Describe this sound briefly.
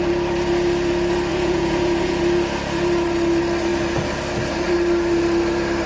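Small petrol engine of a concrete vibrator running steadily under load, driving a flexible-shaft poker that is being worked through wet concrete to compact it. It is a continuous hum with a strong high note whose loudness wavers a little.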